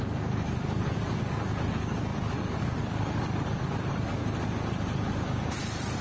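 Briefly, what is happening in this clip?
Cabin noise of an Ikarus articulated bus under way: the diesel engine running with a steady low rumble and road noise.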